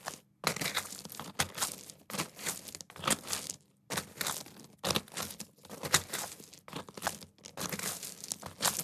Footsteps Walking On Gravel Stones Slow Pace
Loose, Snow, Outdoors, Concrete, Gravel, Sneakers, Path, Trainers, slow-speed, Sand, Running, Clothing, Rock, Footsteps, Road, Stone, Pavement, Man, Asphalt, Beach, Shoes, Boots, slow-pace, Trousers, Fast, Stones